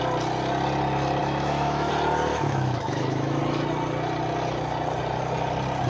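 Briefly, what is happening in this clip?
Suzuki Quad Runner LT160 ATV's single-cylinder four-stroke engine running under way across rough grass.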